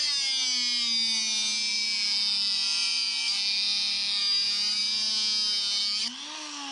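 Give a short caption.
Electric angle grinder cutting into the metal fitting of a hydraulic hose held in a vise, its motor running steadily under load with a harsh high grinding of wheel on steel.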